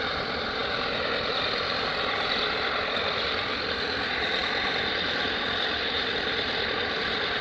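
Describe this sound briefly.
Steady drone of heavy diesel engine machinery, its tone slowly shifting.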